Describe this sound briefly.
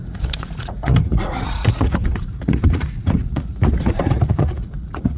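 A flock of birds honking, many overlapping calls over a faint steady high hum.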